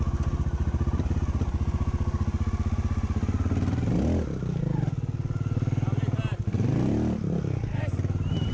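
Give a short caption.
Trials motorcycle engine running steadily, mostly at idle, with voices talking over it.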